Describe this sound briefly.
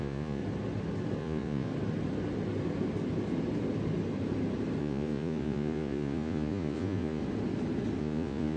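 Steady, even background noise, a low rumble and hiss with no distinct events.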